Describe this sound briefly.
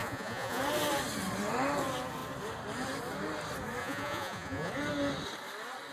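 Two-stroke snocross race snowmobiles running around the track, their engines revving up and down over and over.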